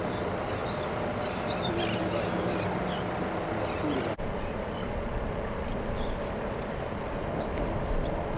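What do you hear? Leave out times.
Steady outdoor rumble of traffic and open air, with scattered short, high bird chirps through most of it and a few sharp clicks.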